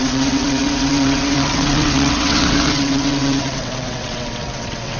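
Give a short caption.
A 2004 Yamaha YFZ450's single-cylinder four-stroke engine, heard on board while riding, running at a steady high pitch. Its note steps briefly at a few gear changes.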